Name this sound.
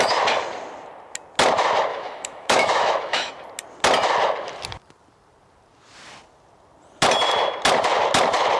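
pistol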